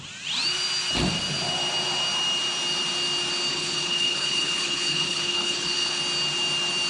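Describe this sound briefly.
Cordless drill with a hole saw cutting through the plastic side of a kayak. After a couple of brief knocks.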